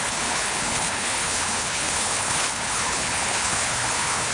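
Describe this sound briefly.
Prosciutto-wrapped pork loin sizzling and crackling on a hibachi grill over hot charcoal, with a low steady hum underneath.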